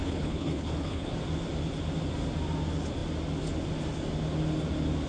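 Steady low mechanical drone with a constant pitched hum and even overtones, like engines or machinery running.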